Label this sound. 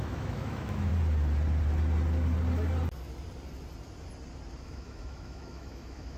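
traffic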